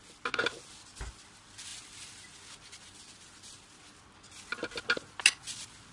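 Scattered clicks and knocks of kitchen handling: mango pieces dropped into a plastic blender jar and a metal spoon scraping mango flesh from its skin on a cutting board. The sharpest click comes about five seconds in.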